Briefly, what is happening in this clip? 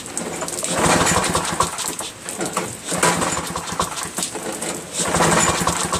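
Briggs & Stratton Quantum single-cylinder four-stroke engine on a Craftsman self-propelled lawn mower, running unloaded just after starting from a carburetor clean.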